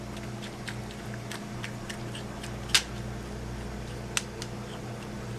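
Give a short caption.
A metal melon baller scraping and scooping seeds out of a halved melon: soft wet scrapes and scattered small clicks.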